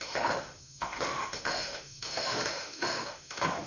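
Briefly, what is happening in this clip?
Mustard seeds and dals frying in hot oil in a pressure cooker.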